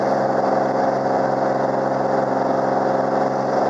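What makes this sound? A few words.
airplane engine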